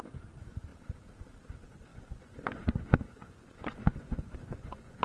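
Enduro motorcycle ridden over a rough dirt trail: a low, uneven engine rumble with a run of sharp knocks and rattles from the bumps in the second half.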